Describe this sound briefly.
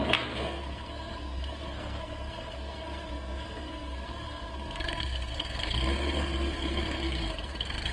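Honda Goldwing GL1500 flat-six engine idling steadily.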